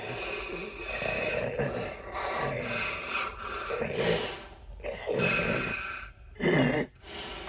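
A man breathing heavily through a helmet's face grille, several long rasping breaths in and out, turning into sharper gasps near the end.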